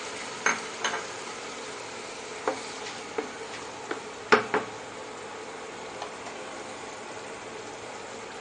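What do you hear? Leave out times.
Onion and tomato masala with added water sizzling and bubbling in a pan, while a spatula stirs it and knocks against the pan several times.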